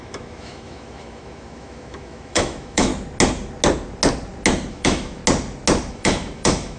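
16-ounce ball-peen hammer striking the steel pin of a door hinge, driving it into the hinge eye. About two seconds in, a steady run of sharp blows starts, roughly two and a half a second, about a dozen in all.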